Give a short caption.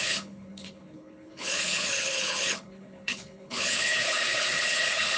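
Ingco 18 V cordless drill with a replacement motor being test-run in a series of trigger pulls, about seven in all. Each time the motor spins up with a rising whine and runs steadily.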